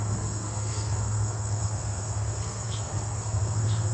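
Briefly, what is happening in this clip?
Steady high-pitched insect chorus, like crickets, over a steady low hum.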